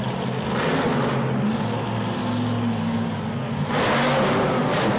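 Monster truck engine running and revving, with a louder surge about four seconds in.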